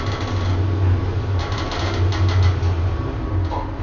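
Schindler 2400 machine-room-less traction lift car travelling between floors: a steady low hum with light clicking and rattling of the car.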